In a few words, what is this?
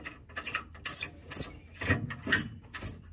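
nut and bolt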